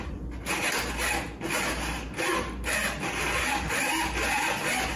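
Aileron servos of a 3D-printed RC jet whirring as the ailerons are driven back and forth, in a run of short repeated bursts.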